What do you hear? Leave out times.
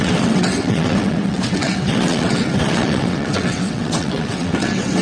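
Passenger train coaches rolling past, their steel wheels clattering steadily over rail joints and points as the train crosses from one track to another.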